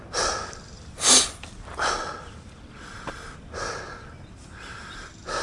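Heavy breathing of a winded mountain biker, quick breaths in and out about once a second, the strongest a little over a second in.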